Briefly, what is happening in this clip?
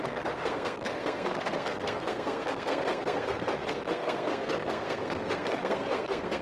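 Railway carriage running at speed with a flat spot on one of its wheels, which hammers the rail in a rapid, even beat once per wheel turn over the steady rush of wheels on track.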